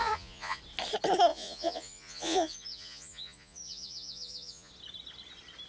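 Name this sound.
baby laughter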